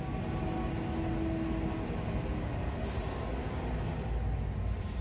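Kenworth W900 semi truck driving at highway speed, heard from the cab: a steady diesel engine drone mixed with road and wind noise, with a brief rush of hiss about three seconds in. The sound cuts off suddenly near the end.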